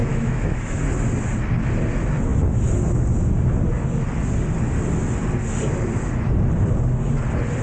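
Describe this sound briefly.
Schwartmanns Ultra-Cut laser cutting machine cutting sheet metal: a loud, steady rushing noise with a low rumble, and a high hiss that starts and stops many times as the cutting head works through the part.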